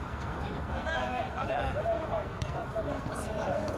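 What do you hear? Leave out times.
Players shouting during an amateur football match on artificial turf, over a steady outdoor rumble, with a few sharp thuds of the ball being kicked.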